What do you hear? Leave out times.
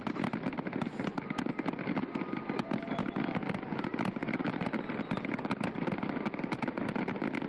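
Aerial fireworks in a continuous barrage: shell bursts and crackle overlap with no gap between them.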